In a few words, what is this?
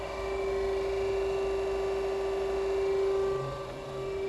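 grinding machine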